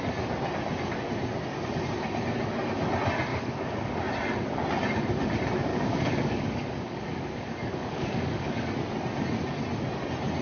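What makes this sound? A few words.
passenger train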